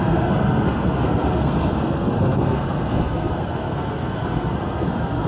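NYC subway trains on an elevated line: a steady rumble that eases off a little about two and a half seconds in.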